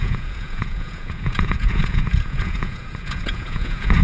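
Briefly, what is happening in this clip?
Mountain bike running fast down a dirt forest trail: a steady rumble of tyres on dirt and wind on the microphone, broken by repeated knocks and rattles from the bike over bumps.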